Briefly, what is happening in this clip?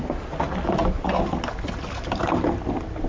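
Scattered knocks and clatters of objects being handled.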